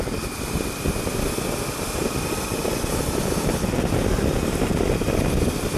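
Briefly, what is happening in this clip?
Honda Africa Twin CRF1000L's parallel-twin engine running under way, mixed with wind rush over the helmet-mounted microphone.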